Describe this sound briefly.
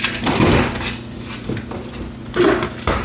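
Cardboard bike carton being opened and unpacked.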